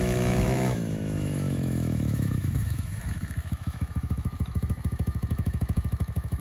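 Single-cylinder pit bike engine running at speed, its pitch falling from about half a second in as the bike slows. From about two and a half seconds in it idles with a steady beat of separate firing pulses.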